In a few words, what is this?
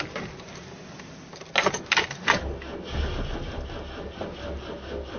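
car starter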